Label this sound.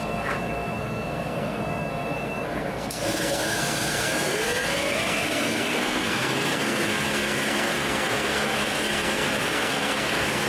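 rotary tool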